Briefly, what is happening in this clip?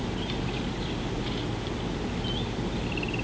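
Wild birds calling: many scattered short chirps and whistles, some overlapping, over a steady low background noise.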